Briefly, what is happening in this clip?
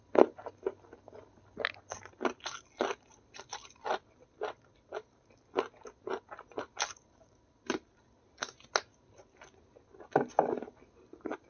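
Close-up chewing and crunching of crispy battered fried chicken (ayam geprek) and rice eaten by hand: a stream of irregular sharp crunches and mouth clicks.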